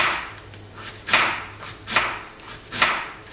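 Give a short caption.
Chef's knife shredding half a head of cabbage on a cutting board.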